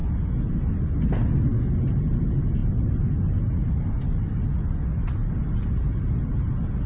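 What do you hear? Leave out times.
Night thunderstorm ambience: a steady low rumble, with a few faint sharp ticks scattered through it.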